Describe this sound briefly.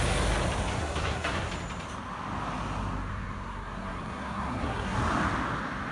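Road traffic passing on a main road: a run of vehicles goes by one after another, each swelling up and fading away.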